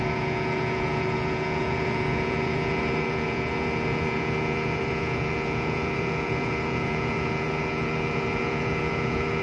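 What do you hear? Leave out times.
Yamaha 200 hp two-stroke V6 outboard motor running flat out, holding an even, unchanging pitch throughout.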